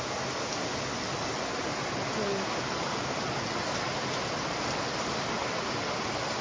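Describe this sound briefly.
Steady rain falling on a wet concrete yard, an even hiss that does not let up.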